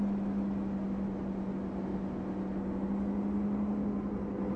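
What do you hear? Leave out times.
Tow boat's engine running at a steady speed under load, a constant loud drone whose pitch wavers only slightly.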